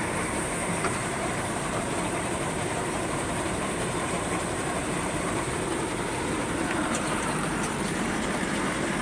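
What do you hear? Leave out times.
Tractor-mounted combine harvester running steadily while its unloading auger empties paddy into a trolley: continuous engine and rattling machinery noise.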